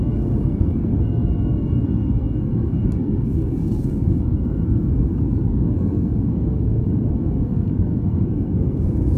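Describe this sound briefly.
Steady low rumble of a jet airliner's engines and rushing air heard inside the passenger cabin during the climb after takeoff, with a faint thin whine held steady above it.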